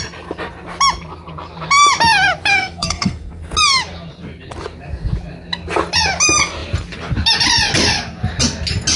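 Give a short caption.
A Labrador puppy chewing a rubber squeaky toy, squeezing out high squeaks again and again in short runs, with gnawing clicks in between.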